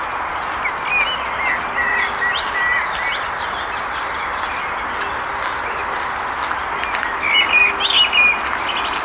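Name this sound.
bird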